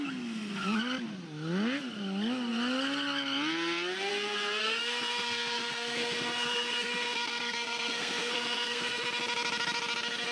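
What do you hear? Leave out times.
Motorcycle engine revved up and down again and again as the bike slides through drifts.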